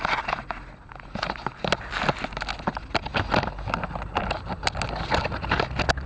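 Irregular knocks, clicks and scrapes of a small camera being handled and slid about under a car, over a low steady rumble.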